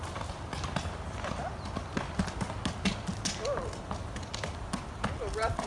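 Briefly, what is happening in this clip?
A horse's hooves knocking at an irregular walking pace as it steps from the dirt trail up onto a wooden balance beam.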